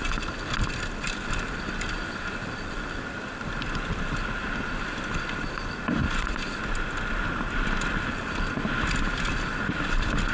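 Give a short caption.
Mountain bike ridden fast downhill on a leaf-covered dirt trail: a steady rolling noise from the tyres and moving air, broken by frequent sharp knocks and rattles as the bike hits roots and rocks.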